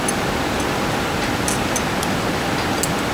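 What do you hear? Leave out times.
Steel double-pointed knitting needles clicking lightly against each other as stitches are knitted: a few faint, irregular ticks over a steady background hiss.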